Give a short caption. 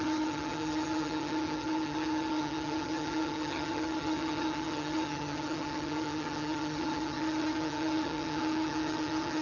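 Steady drone of the Laguna CNC router's running machinery, several held tones over a hiss.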